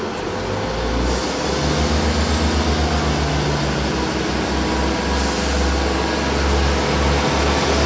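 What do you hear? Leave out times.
A diesel multiple unit train at the platform, its rail and engine noise building.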